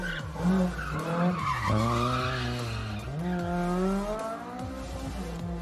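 Race car engine revving hard, its note climbing and dropping several times as the driver works the throttle and gears, with tyres skidding and squealing as the car drifts.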